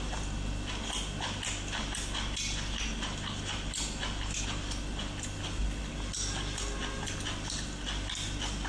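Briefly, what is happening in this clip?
Close-miked chewing and biting of boiled bamboo shoot.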